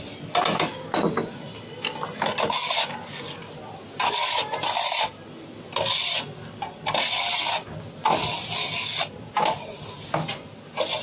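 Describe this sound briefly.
Metal-bladed bench scraper scraped hard across a floured pizza worktop in about a dozen quick, irregular rasping strokes.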